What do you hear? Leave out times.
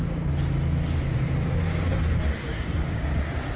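A motor vehicle's engine running.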